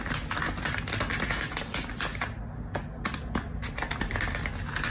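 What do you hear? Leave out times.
Paper crinkling and crackling as a folded notebook-paper mystery pouch is picked up and handled, in two louder bouts of rapid crackles with lighter rustling between.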